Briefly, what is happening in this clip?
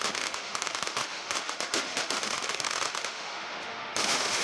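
A string of Chinese firecrackers going off in a rapid, dense run of sharp cracks and bangs.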